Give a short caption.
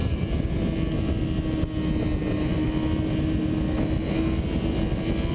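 Yamaha R6 sport bike's inline-four engine at high revs, with steady wind rush on the onboard microphone. The engine pitch climbs and falls with the throttle.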